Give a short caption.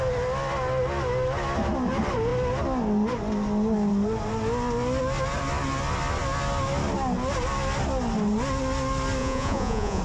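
A 900-horsepower Pro4 short-course off-road race truck's V8 engine at racing speed, heard on board, its revs rising and falling continually with throttle and gear changes.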